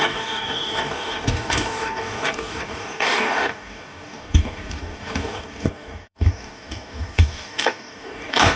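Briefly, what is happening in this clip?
Epson L361 inkjet printer printing a page: the print-head carriage and paper feed run with a steady, regularly ticking mechanical noise.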